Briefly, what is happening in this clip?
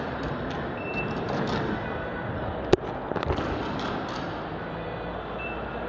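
Busy shopping-mall ambience: a steady wash of crowd and hall noise.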